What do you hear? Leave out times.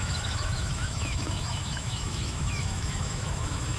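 Outdoor ambience: a low rumble, likely wind on the microphone.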